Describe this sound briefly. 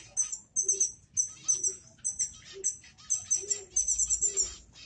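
Small aviary finches chirping: many short, high chirps, often in quick doubled notes, going on without a break.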